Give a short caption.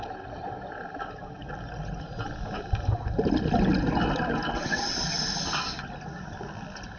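Underwater sound of a scuba diver breathing through a regulator over a steady watery rush.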